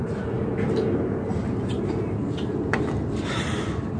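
Steady low outdoor background rumble, with a few faint small clicks and a short breathy hiss near the end.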